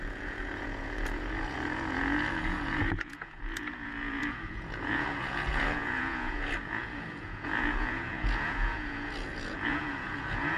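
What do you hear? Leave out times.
Motocross bike engine revving hard and rising and falling with the throttle as it is ridden around a dirt track, with a few sharp knocks from bumps.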